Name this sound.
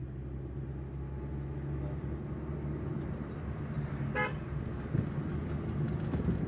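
car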